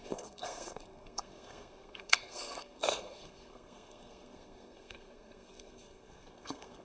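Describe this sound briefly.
A young child chewing boiled seafood close to a clip-on microphone.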